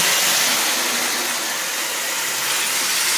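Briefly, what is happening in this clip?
Model steam locomotive running on a model railway layout: a steady hiss.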